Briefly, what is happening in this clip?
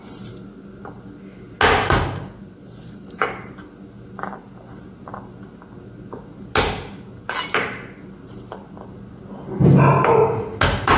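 The flat of a santoku knife smashing garlic cloves on a wooden cutting board.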